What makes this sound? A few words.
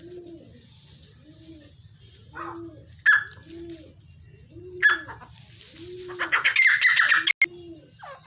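pigeon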